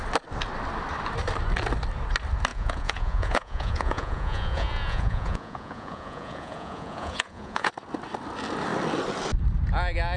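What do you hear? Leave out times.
Skateboard urethane wheels rolling on concrete, broken by repeated sharp clacks of the tail popping and the board landing as kickflips are tried on banks and ledges.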